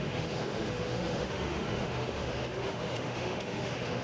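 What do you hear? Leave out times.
Road-construction machinery engines running steadily, a continuous loud mechanical drone.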